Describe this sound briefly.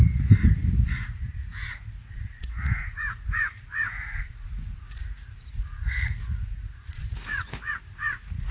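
Crows cawing over and over, several calls coming in quick runs of three.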